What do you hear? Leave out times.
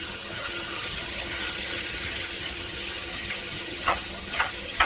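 Cubed raw pork sizzling as it fries in a hot frying pan.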